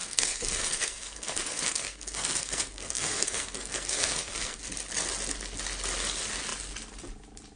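Clear plastic film bag crinkling and rustling as a T-shirt is pulled out of it, dying down near the end.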